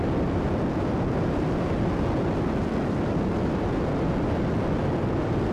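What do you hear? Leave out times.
Steady hissing rush of a waterfall.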